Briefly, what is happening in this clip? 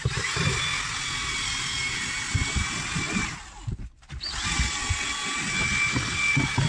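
Cordless drill spinning a round scrubbing brush on wet, foamed car carpet: a steady motor whine over the rubbing of the bristles on the carpet.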